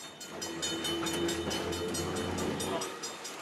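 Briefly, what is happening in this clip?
Open-air electric trolley car running on its rails, with a steady rumble and rattle of wheels and motors.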